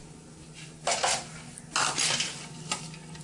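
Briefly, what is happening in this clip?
A few short knocks.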